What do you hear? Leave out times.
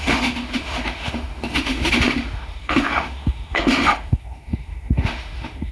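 A wooden spatula stirring and scraping chicken pieces around a metal pot, giving a run of short scrapes and knocks, with a light sizzle underneath.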